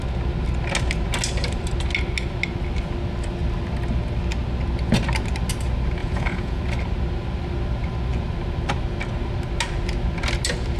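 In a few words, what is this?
wiring harness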